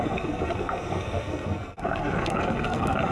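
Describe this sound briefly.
Underwater scuba ambience.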